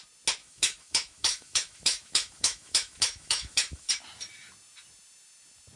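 Hammer striking a drift to knock the old, rusted steering-head bearing cup out of a Yamaha DT400's headstock: a fast, even run of about a dozen sharp metal strikes, roughly three a second, stopping about three and a half seconds in. The cup is coming out fairly easily.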